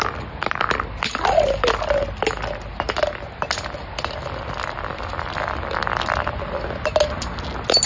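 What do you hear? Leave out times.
Bottles dropped and smashed onto concrete steps and hard ground.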